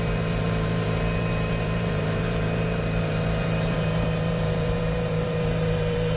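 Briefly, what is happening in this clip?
Race car's engine heard loud from inside the cockpit, running at steady revs with no big rises or falls in pitch.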